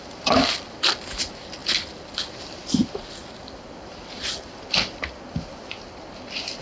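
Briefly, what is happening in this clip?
Footsteps crunching and rustling through dry fallen leaves, uneven and spaced out.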